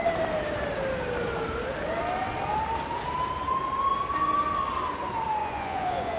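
A siren wailing slowly: its pitch falls until nearly two seconds in, rises for about three seconds, then falls again, over a hiss of background noise.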